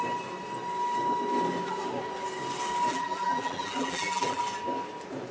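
Steam-train passenger cars rolling on a curve, with clattering wheels on the rails. A steady high-pitched wheel squeal starts just after the beginning and lasts about five seconds before fading out.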